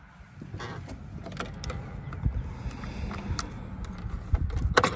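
Handling noise from a phone carried against a jacket while walking: a low rubbing rumble with scattered light clicks and knocks, and a few sharper clicks near the end.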